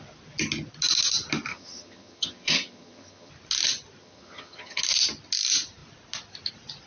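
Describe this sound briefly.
Hand tools and small metal engine parts being handled on a wooden workbench: scattered, irregular metallic clinks and clanks as tools are picked up, set down and used on a motorcycle engine.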